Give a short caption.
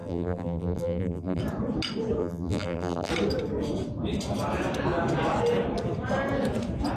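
Indistinct chatter of voices, with cutlery and dishes clinking now and then.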